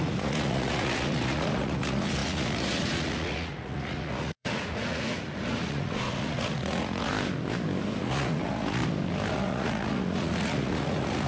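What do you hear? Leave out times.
Racing quads (ATVs) revving hard as they pass on a dirt trail, their engines running loud and unbroken.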